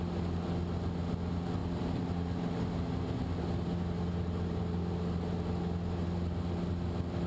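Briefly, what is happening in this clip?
Cessna 150's four-cylinder Continental O-200 engine and propeller running steadily in flight, heard from inside the cabin as an even, unchanging drone.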